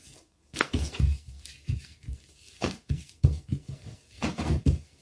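Hands patting, pressing and spreading oiled msemen dough flat on a work surface: a run of irregular soft thumps and slaps.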